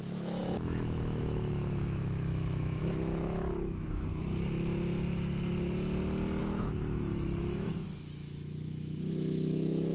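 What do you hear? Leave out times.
KTM 1290 Super Duke R Evo's V-twin engine, fitted with a titanium full-system exhaust, ridden hard through corners: the engine note falls under braking and climbs again under acceleration several times.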